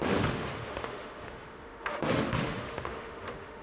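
Funke palm-effect firework battery firing: two loud bangs about two seconds apart, each trailing off into a rolling echo with some faint crackle.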